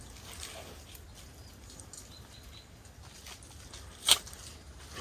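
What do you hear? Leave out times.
Footsteps in fallen autumn leaves.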